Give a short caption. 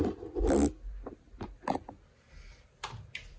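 Handling noises at the washing machine's door.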